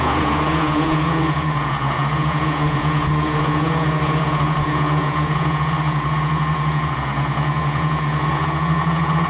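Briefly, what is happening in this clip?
The electric motors and propellers of an RCExplorer V2.5 tricopter running at flying power, heard from on board the craft as a steady, loud buzzing whine.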